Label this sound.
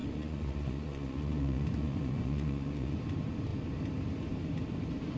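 truck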